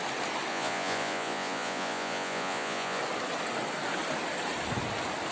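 Shallow, fast river rushing and splashing over rocks in a steady, unbroken wash.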